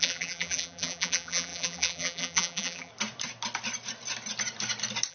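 Wire balloon whisk beating eggs into melted butter and sugar in a glass bowl, the wires clicking rapidly against the glass several times a second. The whisking stops briefly near the end.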